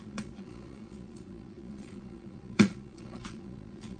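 Light handling of trading cards: a few faint clicks and one sharp tap nearly three seconds in, over a steady low hum of the room.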